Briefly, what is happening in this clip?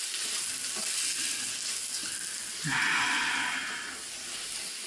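Rice and beaten egg sizzling in a hot wok while being stirred with a wooden spoon.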